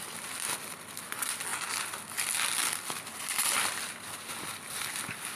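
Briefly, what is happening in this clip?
Black plastic bubble wrap crinkling and crackling as hands unwrap a parcel.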